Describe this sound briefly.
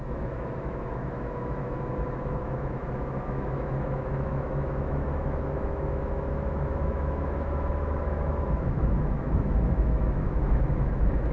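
Steady engine and tyre noise heard from inside a moving vehicle, with a faint engine hum slowly drifting in pitch.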